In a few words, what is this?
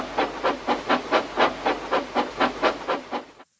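steam locomotive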